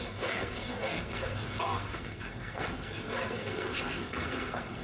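Soft, irregular rustling and rubbing of cotton clothing against a floor mat during a hands-on massage, as the man's back is pressed and his legs are bent up, with about half a dozen short rustles.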